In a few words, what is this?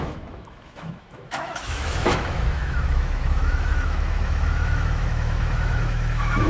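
car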